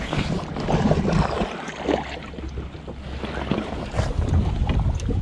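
Wind buffeting the microphone over water slapping a small open boat's hull, with scattered light clicks and knocks; the wind rumble eases for a moment in the middle.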